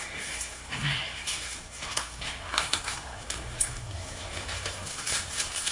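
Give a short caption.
Rummaging through a handbag for loose change: rustling, with frequent small clicks and clinks of coins.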